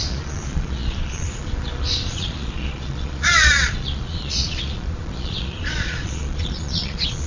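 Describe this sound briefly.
Crow cawing.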